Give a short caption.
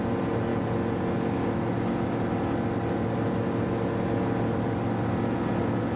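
Steady drone of a Kitfox light aircraft's engine and propeller in flight, first heard inside the cabin.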